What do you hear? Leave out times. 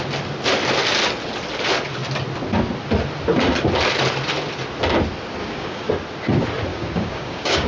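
A Belgian Malinois puppy scrambling about among fabric cat toys and a play tunnel: irregular rustling, scuffing and light knocks, a dozen or so bursts of varying loudness.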